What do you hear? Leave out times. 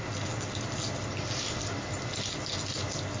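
A metal spoon scooping the flesh out of a halved orange, with irregular wet squelches and scrapes as the pulp tears away from the peel.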